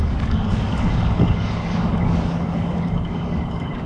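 Wind buffeting the microphone over water lapping around a wading angler, with a steady low hum that comes in about a second in.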